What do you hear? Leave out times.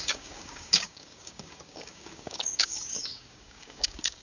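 Close-up eating sounds of people eating rice meals with their hands: chewing and mouth sounds, with many short clicks of hands, bangles and utensils against steel plates and bowls. Several spells of low rumbling from wind on the microphone.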